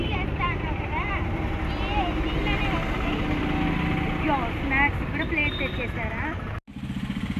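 Steady street-traffic rumble with motor-vehicle engines running, and voices of people talking over it; the sound cuts out briefly about six and a half seconds in.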